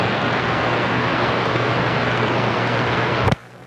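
CB radio speaker giving a loud, steady rush of static and hiss with a low hum under it as an incoming station's carrier opens the receiver. The rush cuts off with a click about three and a half seconds in.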